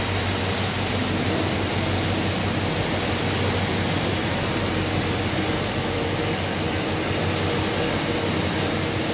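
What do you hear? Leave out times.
Steady, loud machinery noise in a hydropower station's generator hall: an even roar with a low hum under it and a thin high whine on top.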